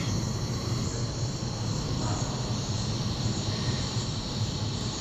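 Steady, loud rush of water from a small cascade splashing into an exhibit pool, with a low hum underneath.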